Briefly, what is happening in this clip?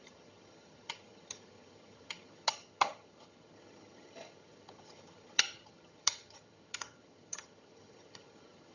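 Switches on a Turnigy 9XR radio transmitter being flipped one after another.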